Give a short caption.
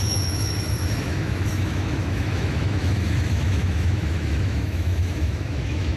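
BNSF double-stack intermodal freight train rolling past, its well cars' wheels making a steady low rumble on the rails.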